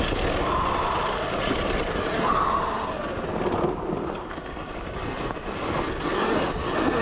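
Talaria Sting electric dirt bike being ridden hard off-road: a steady rush of wind on the microphone mixed with tyre and drivetrain noise, easing briefly about four and a half seconds in.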